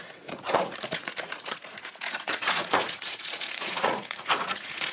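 Thin clear plastic packaging crinkling and crackling irregularly as hands squeeze and unwrap it from a blind-box figure.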